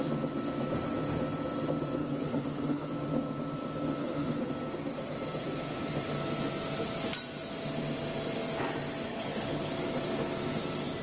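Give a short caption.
Industrial roller coffee grinder running and grinding coffee beans: a steady, loud mechanical whir with several steady hum tones.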